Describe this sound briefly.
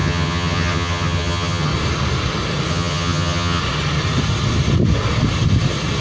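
Oxy-fuel cutting torch hissing steadily as it cuts through a steel hydraulic cylinder, with oil inside the cylinder burning at the cut.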